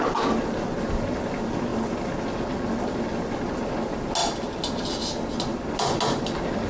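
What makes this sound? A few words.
pot and spoon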